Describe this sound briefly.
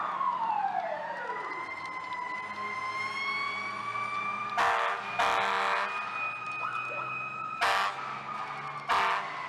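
Fire engine sirens sounding as the trucks pull out.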